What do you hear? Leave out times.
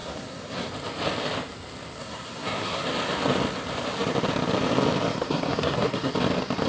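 Firework ground fountain (Dominator Mothership) firing.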